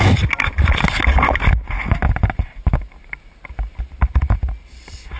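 Handling noise from an action camera in its waterproof housing: a neoprene-gloved hand rubbing and knocking on the case. Dense rustling and knocks for the first couple of seconds, then scattered knocks.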